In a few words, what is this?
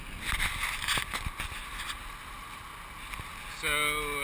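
bicycle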